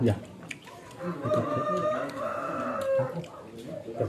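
A rooster crowing once, a long held call of about two seconds starting a little over a second in.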